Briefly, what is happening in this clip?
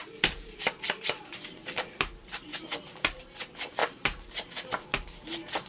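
Round foam ink blending tool dabbed over and over along the edges of a paper tag lying on a cutting mat, inking the edges.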